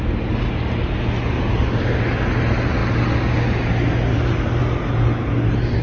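Steady low machine hum with continuous outdoor background noise, swelling slightly in the middle.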